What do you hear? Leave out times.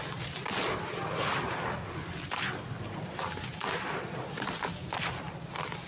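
Dry red dirt crumbled by hand and dropped into a plastic basin: irregular gritty crunches and sharp cracks as clumps break, with longer rushing pours of falling powder.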